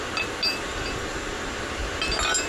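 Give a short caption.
Forged steel tent pegs are set down one at a time on an anvil face, each giving a sharp metallic clink with a short ring.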